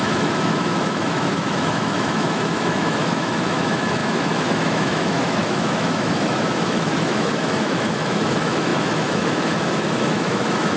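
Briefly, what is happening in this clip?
Helicopter in flight, heard from inside the cabin: a steady, loud engine and rotor noise with a few faint steady whining tones above it.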